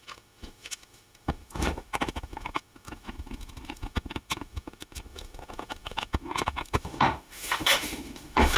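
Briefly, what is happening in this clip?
Light clicks and knocks of hand work.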